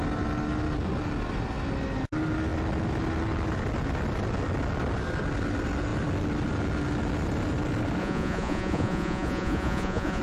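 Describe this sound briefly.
Wind rushing over the microphone of a riding Yamaha R15 V4, with its single-cylinder engine holding a steady note at cruising speed.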